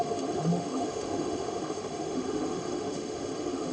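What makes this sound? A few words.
scuba regulator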